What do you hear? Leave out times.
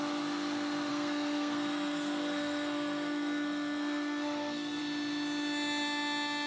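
Table-mounted router running at full speed with a steady high whine, its bearing-guided pattern bit trimming a wooden cot leg along a template.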